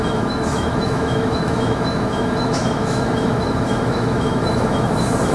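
Steady cabin hum inside a local train, with a faint high pip repeating about twice a second; it grows a little louder near the end.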